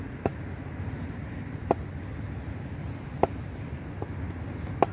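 Steady low outdoor rumble with four sharp knocks, about a second and a half apart.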